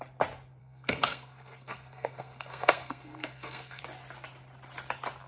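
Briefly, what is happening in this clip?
Scissors snipping and hands working at a toy's cardboard-and-plastic blister pack: scattered clicks, snips and crinkles.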